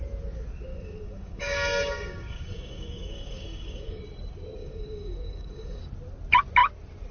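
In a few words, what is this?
car horn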